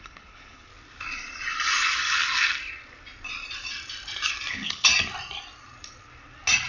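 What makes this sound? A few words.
utensils on pan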